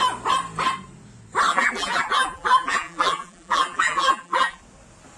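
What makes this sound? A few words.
dog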